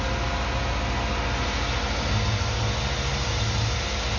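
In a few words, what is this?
CNC mill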